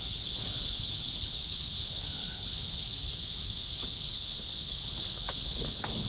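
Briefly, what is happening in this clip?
Steady high-pitched insect chorus buzzing without a break, over a low rumble, with a few faint clicks.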